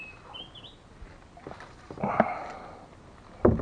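Splashing and knocks of a paddle and kayak hull as a small animal is pulled from the water, with a sharp, loud clatter near the end. A short, high call that dips and then rises sounds in the first second.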